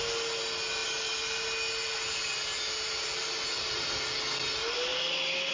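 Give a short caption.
Angle grinder with a cutting disc cutting through a 20 mm metal tube.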